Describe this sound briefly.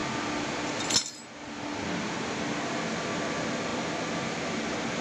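Steady machinery drone and hiss of a ship's refrigeration and ventilation plant.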